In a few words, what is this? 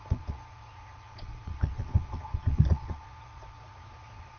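thuds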